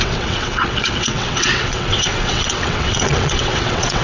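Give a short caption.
Scattered light metallic clicks and clinks from a threaded bolt, nut and washer piston-pusher tool being turned by hand inside a brake caliper. They mark the brake caliper piston being pushed back into its bore.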